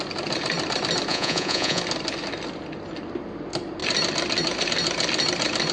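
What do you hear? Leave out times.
Usha sewing machine stitching a seam: a fast, even clatter of the needle and mechanism.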